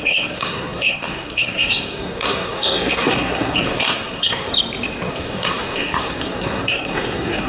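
Badminton doubles rally on an indoor court: court shoes squeak and chirp repeatedly on the mat as the players move, and racket strings strike the shuttlecock sharply several times, about a second or more apart.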